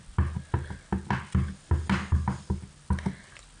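Clear acrylic stamp block tapped repeatedly onto a foam ink pad to ink up a rubber stamp, giving a quick, slightly uneven series of light taps, about four a second.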